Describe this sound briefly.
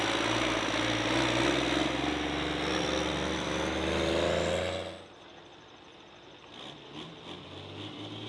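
Turbocharged diesel pulling tractor engine running hard under load.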